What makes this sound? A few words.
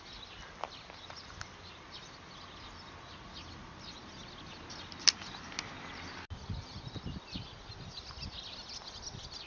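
crossing bell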